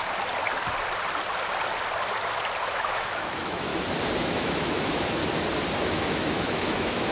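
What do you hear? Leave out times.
Creek water rushing and gurgling over rocks, a steady hiss of flowing water.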